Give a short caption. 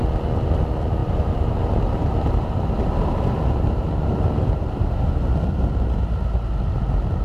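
Pusher engine and propeller of a weight-shift light-sport trike running steadily at cruise, with wind rush over the microphone.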